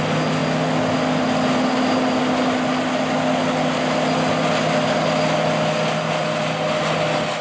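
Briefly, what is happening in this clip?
A John Deere S690 combine harvesting soybeans, its engine and threshing machinery running under load with a steady hum.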